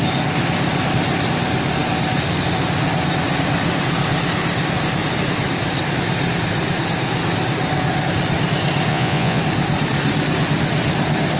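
Locomotive-hauled passenger train running past: a steady low rumble of its wheels on the rails, unbroken throughout.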